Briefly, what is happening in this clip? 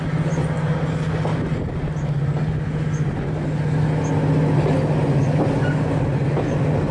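Diesel locomotive engine working steadily with a low hum as it hauls a train of coaches slowly out along a platform, heard from an open carriage window.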